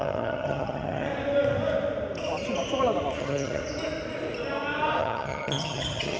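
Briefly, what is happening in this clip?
Live basketball play on a hardwood gym floor: the ball bouncing again and again, with players' and onlookers' voices calling out, echoing in the hall.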